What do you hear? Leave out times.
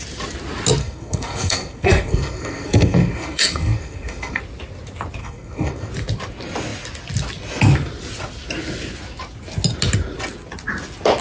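Irregular knocks, clicks and scrapes of a dull kitchen knife working at the thick rind of a ripe fruit.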